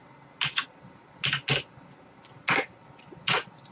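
Computer keyboard keys pressed one at a time, entering shortcuts: a handful of sharp separate clicks, some in quick pairs, with short gaps between them.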